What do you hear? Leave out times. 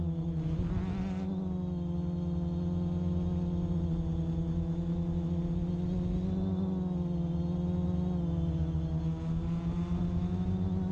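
Multirotor drone's electric motors and propellers whining steadily at one pitch, heard close up from the drone's own camera. Late on, the pitch briefly dips and wobbles as the motors change speed.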